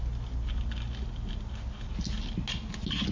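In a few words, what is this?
handling noise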